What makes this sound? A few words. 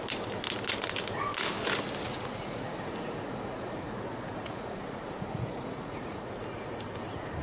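tree roots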